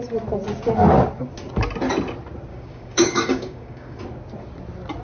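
Indistinct voices in a small room, then a brief clatter of knocks and clicks about three seconds in.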